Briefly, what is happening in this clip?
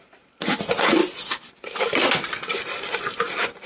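Clear plastic film wrapping crinkling and rustling in stop-start handfuls as it is pulled off a mini deep fat fryer, mixed with knocks and clinks of the fryer's plastic lid and metal pot being handled as the lid is opened and a cardboard insert is lifted out.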